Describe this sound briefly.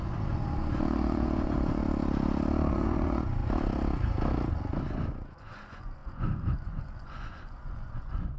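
Yamaha YZ250FX's 250cc four-stroke single-cylinder engine running on the move.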